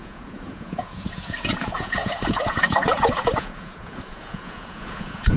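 Small gas canister camping stove being handled, with a second or two of light metallic clinking and rattling. Near the end comes one sharp click, the stove's igniter, and at once a steady low rush as the burner lights.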